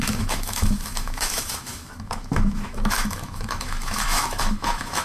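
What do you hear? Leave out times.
Foil trading-card pack wrappers crinkling and tearing as packs are opened and cards handled, in irregular bursts.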